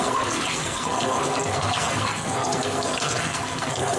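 Sliced onions frying in hot oil: a steady, faint sizzle with small crackles, the first stage of making birista.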